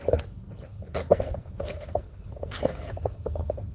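Sharp click as the mains cord's plug is pulled from the socket on a TV's power board, then scattered light taps and rustles of handling.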